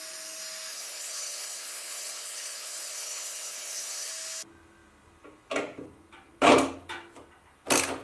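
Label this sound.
ratchet wrench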